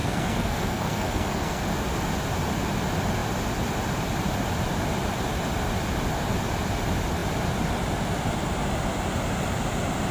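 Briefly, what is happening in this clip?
River water pouring over a low concrete weir: a steady, unbroken rush of noise.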